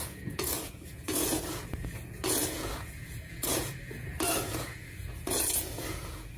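Spatula scraping and knocking against a black pan as it stirs dry-roasting rice grains, in uneven strokes roughly once a second, with the grains shifting between strokes. The rice is being roasted brown, partway to the dark roast wanted for rice coffee.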